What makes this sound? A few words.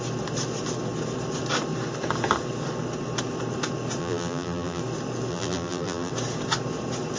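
paintbrush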